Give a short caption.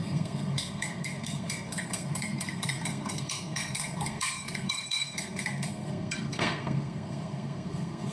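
Egg being beaten with a metal spoon in a small ceramic bowl: rapid, uneven clinking of metal against the bowl, over a steady low hum.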